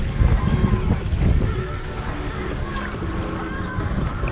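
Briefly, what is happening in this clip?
Wind buffeting the microphone over water rushing and splashing along an OC1 outrigger canoe's hull and paddles in small ocean bumps: a steady, gusting rumble.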